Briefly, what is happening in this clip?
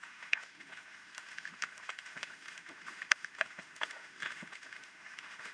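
Underwater ambience: a steady hiss with many irregular sharp clicks and crackles.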